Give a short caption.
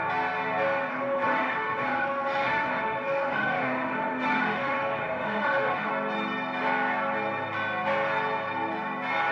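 Five swinging church bells ringing together in a steady full peal, their strikes overlapping without a break. They are the abbey's bells 2, 4, 5, 6 and 8, tuned to A3, C♯4, E4, F♯4 and A4.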